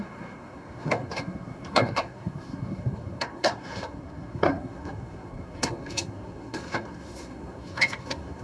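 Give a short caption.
Aviation tin snips cutting thin aluminum flashing in short, irregular clipped strokes, with the sheet clanking and rattling as it is handled.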